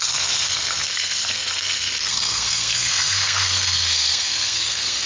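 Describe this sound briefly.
Whole flour-dredged parrotfish deep-frying in hot oil in a wok.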